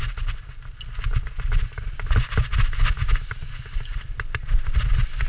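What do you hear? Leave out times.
Mountain bike ridden fast down a dirt trail: tyres rolling over dirt and dry leaves, and the bike rattling and knocking over bumps, with a low rumble of wind on the camera microphone.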